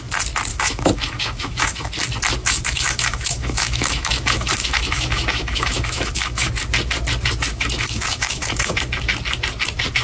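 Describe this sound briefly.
Two guinea pigs biting and chewing celery stalks.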